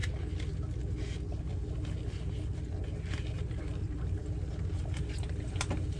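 Steady low mechanical hum with a few faint soft clicks and rustles as a flour tortilla is folded and wrapped on a paper plate.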